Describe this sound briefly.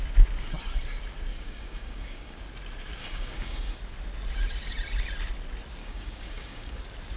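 Sea water washing and lapping against a rock wall, with wind rumbling on the microphone.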